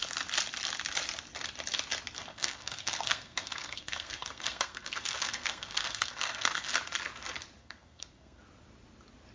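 Plastic Sour Patch Kids candy bag crinkling as it is handled and rummaged through, the rustling stopping about seven and a half seconds in.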